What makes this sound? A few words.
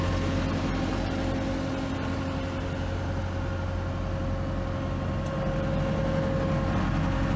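diesel engine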